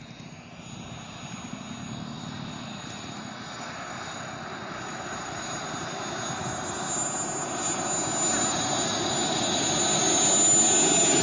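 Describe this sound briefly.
Model jet turbines of a giant-scale radio-controlled Avro Vulcan: a steady high whine over a rushing jet noise that grows louder as the model comes close and rolls along the runway.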